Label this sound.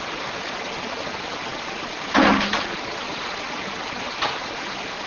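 hiss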